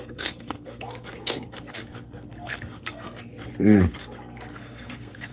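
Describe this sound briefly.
A person chewing crunchy salad close to the microphone.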